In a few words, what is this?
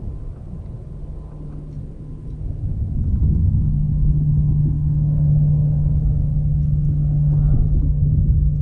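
motor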